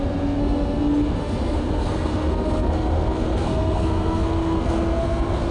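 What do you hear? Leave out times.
Munich P 3.16 tram heard from inside the passenger saloon, under way.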